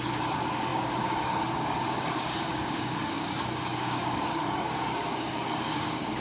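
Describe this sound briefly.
Plasser & Theurer 09-32 CSM track tamping machine working: its diesel engine and hydraulics make a steady machine drone with several held tones.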